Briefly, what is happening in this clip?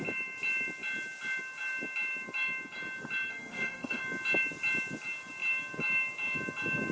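Railroad grade-crossing bell ringing steadily with a fast, even stroke as an Amtrak train approaches.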